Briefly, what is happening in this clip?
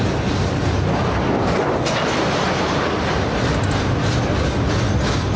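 Freight train of autorack cars rolling past at steady speed, a steady rumble of steel wheels on rail.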